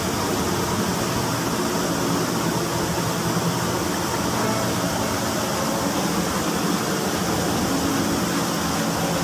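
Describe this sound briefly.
Water spraying under mains pressure from a float valve inlet into a cistern tank as it fills: a steady, even hiss and rush, with a faint low hum underneath.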